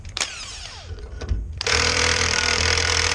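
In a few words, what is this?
impact wrench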